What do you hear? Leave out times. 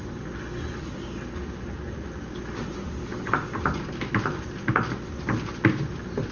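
Soft scattered taps and knocks of fingers pressing a pizza dough rim against the edge of a round metal pan on a wooden board, over a steady low hum.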